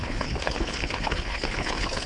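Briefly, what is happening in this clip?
Mountain bike riding fast down a rough forest trail: tyres crunching over dirt, stones and roots, with frequent clicks and rattles from the bike.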